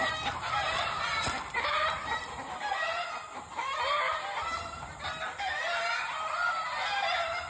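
Several chickens clucking and calling over one another.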